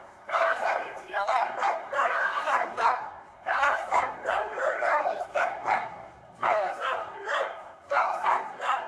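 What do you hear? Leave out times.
Police service dog barking over and over in long fast runs with short pauses, loud and close, while holding a stopped suspect at bay.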